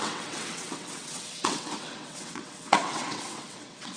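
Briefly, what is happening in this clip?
Tennis rally.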